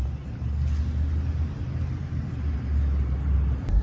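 A low, steady rumble with no voices over it, ending in a single sharp click near the end.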